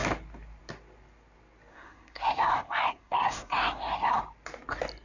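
A crinkly plastic snack bag rustles briefly as a hand reaches in. After a short pause, a woman's soft voice is heard for about two seconds.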